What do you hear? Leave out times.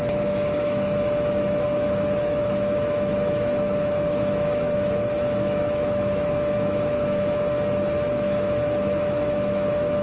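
Laser engraver raster-engraving wood: a steady machine hum with a constant high tone, and a regular pulsing as the head sweeps back and forth.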